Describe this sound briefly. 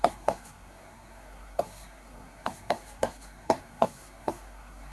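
Hand-writing and drawing on a writing surface.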